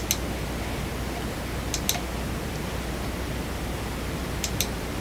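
Computer mouse clicking: three pairs of quick, sharp clicks spread over a few seconds of near quiet, with a faint low hum underneath.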